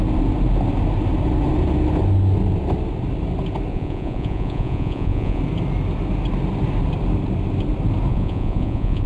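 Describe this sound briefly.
Car cabin noise from a moving car: a steady low rumble of engine and road.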